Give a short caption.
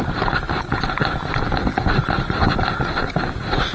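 Footsteps on a narrow path, with clothing and gear rustling through dry bracken and grass: an irregular run of soft thuds and rustles.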